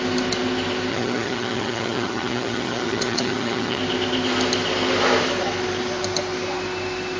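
Steady electrical hum and fan noise from a desktop computer, with a few faint clicks in pairs and a brief rustle about five seconds in.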